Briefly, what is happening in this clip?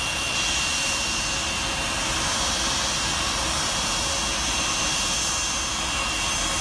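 Boeing 757-200's jet engines running at taxi power: a steady, loud rushing hiss with a high-pitched whine on top, holding level throughout.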